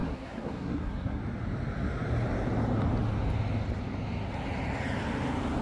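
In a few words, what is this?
river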